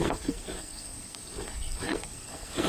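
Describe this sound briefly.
A steady high-pitched insect chorus, with scattered knocks and taps of hand tools on a wooden sill plate.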